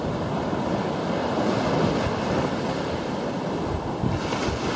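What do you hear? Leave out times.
Small waves breaking and washing up over a sandy beach, a steady surging wash, with wind buffeting the microphone.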